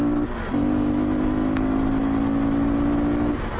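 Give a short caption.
KTM RC390's single-cylinder engine running steadily under way.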